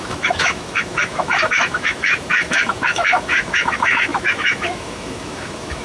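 Domestic ducks quacking: a quick run of short quacks, several a second, lasting about four seconds.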